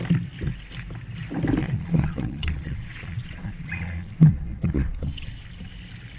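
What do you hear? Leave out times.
Kayak paddling: the blades of a double-bladed paddle dip and pull through the water in repeated, uneven splashing strokes, alongside the Trak folding kayak's hull moving through the water, over a constant low rumble.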